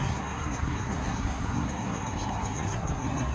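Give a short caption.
Crickets chirping in a high, even, rapid pulse, over a steady low hum of outdoor background noise.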